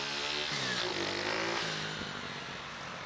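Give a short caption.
TaoTao 125 pit bike's single-cylinder four-stroke engine running.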